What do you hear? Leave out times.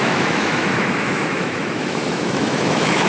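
Ocean surf breaking and washing up on a sandy beach.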